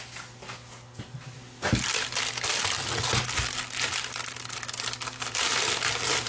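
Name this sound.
packaging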